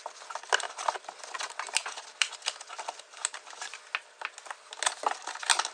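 Irregular light clicks and rustles of a plastic wiring-harness connector and its rubber grommet being handled and fed down into a truck door.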